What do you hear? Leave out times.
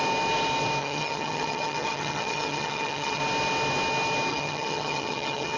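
Small propeller aircraft's engine running at high power on the ground run, heard from inside the cockpit. It makes a loud, unchanging drone with a steady high whine over it.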